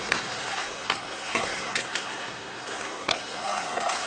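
Ice hockey arena ambience during play: a steady crowd murmur with scattered sharp clicks and knocks of sticks on the puck and skates on the ice.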